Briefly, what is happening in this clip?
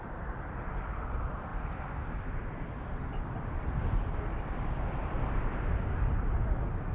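Steady rumble of freeway traffic, swelling and easing as vehicles pass.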